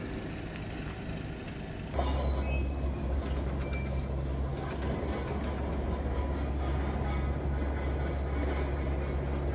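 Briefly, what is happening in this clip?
Scania G tractor unit's diesel engine idling with a steady low drone.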